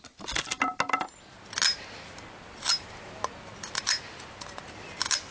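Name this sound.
hand saw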